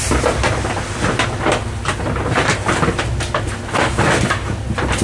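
Six-week-old smooth collie puppies rooting about: irregular scuffs and clicks of paws and claws on the floor, paper grocery bags rustling and knocking, with one sharper knock past the middle.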